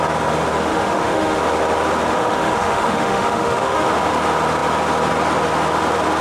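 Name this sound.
aircraft engine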